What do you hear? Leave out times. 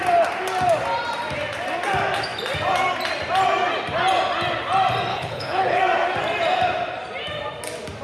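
Basketball game sounds on a hardwood gym floor: the ball being dribbled and players' sneakers squeaking in many short chirps, with voices calling out across the hall.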